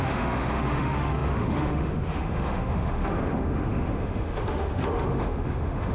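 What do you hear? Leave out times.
Heavy lorry driving off a ferry across the steel ramp.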